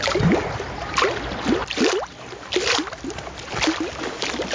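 Shallow water lapping and gurgling against the sealed case of a floating electrofisher, in irregular small splashes about once or twice a second.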